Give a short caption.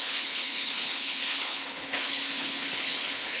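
Portable CNC plasma cutter's arc cutting steel plate, a steady hiss.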